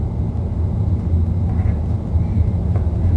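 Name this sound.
rumble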